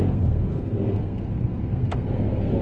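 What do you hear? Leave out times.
Car engine and road rumble heard from inside a moving car in city traffic. The engine note climbs steadily as the car accelerates.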